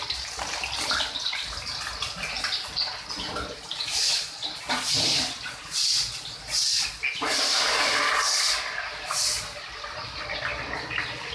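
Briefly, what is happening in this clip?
Climbing perch sizzling as they deep-fry in a pan of hot oil, a steady frying hiss.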